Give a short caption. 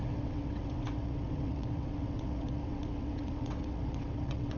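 Irregular clicks of a computer keyboard and mouse.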